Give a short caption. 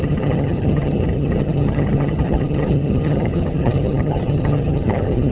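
Ford Ranger pre-runner driving over a rough dirt trail, heard from the hood: a dense, steady rumble of engine, tyres and wind, with the engine's pitch rising and falling in places and a few short knocks from bumps.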